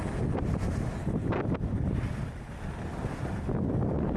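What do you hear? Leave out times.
Wind buffeting the camera microphone as the camera moves downhill on a ski slope.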